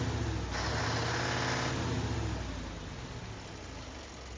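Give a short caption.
Isuzu Giga truck's diesel engine idling.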